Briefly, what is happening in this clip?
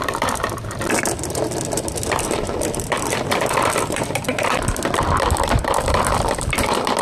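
Plastic balls rolling down a sand-surfaced slope, knocking against plastic straw pegs and dropping into a plastic toy dump truck bed.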